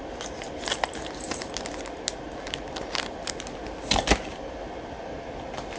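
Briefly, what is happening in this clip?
Jewelry being picked up and handled: scattered light clicks and rustling.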